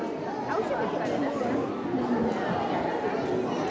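Many people chattering at once, overlapping voices with no single clear speaker.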